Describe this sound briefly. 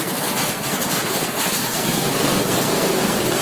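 Vintage radial aircraft engine on a test stand, just started and running steadily as it turns a two-blade propeller.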